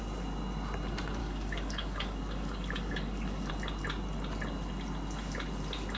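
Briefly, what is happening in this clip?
A cat eating from a stainless steel bowl.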